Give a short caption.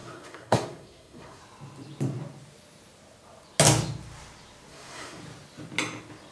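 Sharp clicks and knocks of a Kase Armour filter holder and its adapter ring being handled and fitted onto a camera lens.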